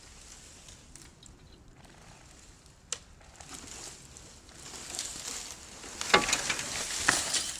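Small birch tree falling under a winch's pull. A single sharp crack of wood about two and a half seconds in, then a rising rush of swishing, breaking branches. Loud cracks come as the crown hits the snowy ground near the end, then it dies away.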